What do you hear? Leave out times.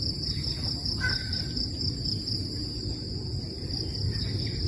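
Night insects trilling.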